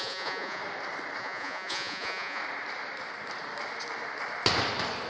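Table tennis balls clicking off paddles and tables over the steady din of a busy hall with several tables in play. A loud hit comes just before the end, then a quick run of ringing ball clicks as a rally starts.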